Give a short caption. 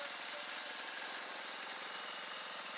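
Riding lawn mower engine running steadily as the mower is driven slowly, with a steady high whine on top.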